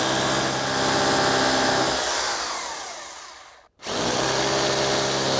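Hammer drill boring into a brick wall: it runs at full speed, slows and winds down, stops briefly about four seconds in, then starts again for a second hole.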